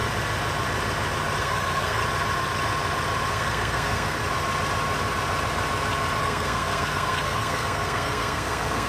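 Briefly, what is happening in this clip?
Small-block Chevy V8 idling steadily with an even, rapid pulse, an engine that doesn't run very well and is being tuned.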